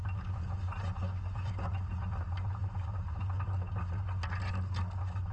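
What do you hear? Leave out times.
Underwater recording of a towed scallop survey dredge: a steady low drone from the towing vessel's engine and propeller carried through the water, with scattered sharp clicks and knocks from the dredge gear.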